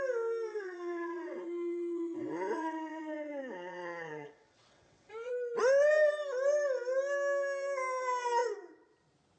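Siberian husky howling in two long bouts, the second starting about halfway through, with a person howling along in a steadier, lower tone.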